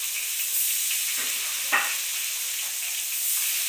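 Battered pieces deep-frying in hot oil in a wok, a steady sizzle. A single sharp knock about two seconds in.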